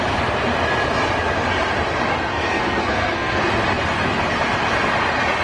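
Passenger coaches of an express train, the Mumbai Central–Indore AC Duronto Express, running past at speed: a steady noise of wheels on rails.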